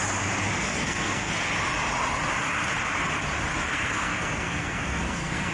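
Street traffic: cars driving along a city boulevard, a steady hiss of tyres and engines, swelling as a car passes about one and a half seconds in.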